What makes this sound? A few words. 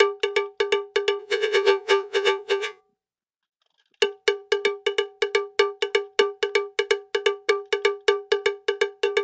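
percussion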